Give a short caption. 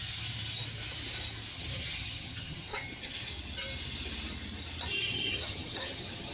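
Raw mango slices sizzling in hot mustard oil in a metal kadai while a metal spatula stirs and scrapes them around the pan, with scattered sharp clicks.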